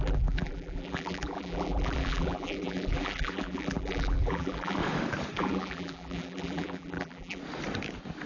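Shallow water sloshing and lapping around a wading angler, with irregular swishes as fly line is stripped in and gathered by hand.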